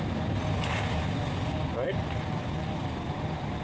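Steady low background hum, like a motor running, with one short spoken word about two seconds in.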